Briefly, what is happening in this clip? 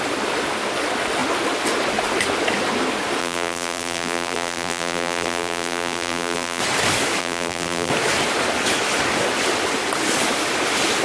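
Stream water flowing steadily.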